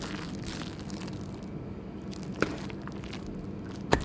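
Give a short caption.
Wire whisk working a thick fish-paste and egg-white batter in a stainless steel bowl.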